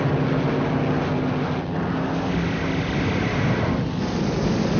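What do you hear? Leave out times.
Propeller aircraft engines droning steadily overhead: a low hum under a continuous wash of noise.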